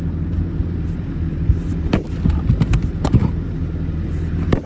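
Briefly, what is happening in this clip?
Axe splitting maple firewood rounds.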